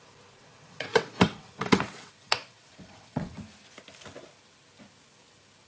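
Kitchen clatter: a quick run of sharp knocks and clicks about half a second in, then a few softer taps.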